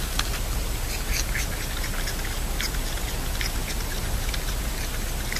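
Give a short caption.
Raccoon chewing a piece of apple: faint, irregular crunching clicks over a steady background hiss.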